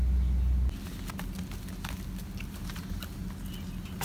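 A steady low rumble cuts off suddenly about a second in. Then come scattered light taps and clicks of a Shiba Inu's paws walking on tatami, with a louder cluster near the end.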